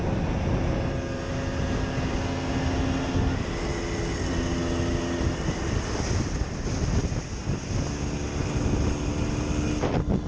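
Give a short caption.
MZ ES 125 single-cylinder two-stroke engine running under way, its pitch shifting up and down as the bike speeds up and eases off. Heavy wind rumble on the microphone underlies it.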